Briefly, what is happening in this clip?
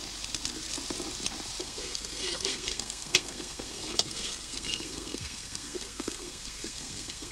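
Flatbreads cooking on a flat iron griddle over a wood fire: a steady sizzling hiss, with a metal spatula scraping and tapping against the griddle in short runs of clicks as the breads are turned.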